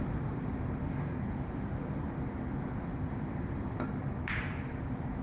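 Pool shot: a faint tap of the cue tip on the cue ball, then about half a second later a single sharp clack as the cue ball strikes an object ball, with a short ring. A low, steady room hum runs under it.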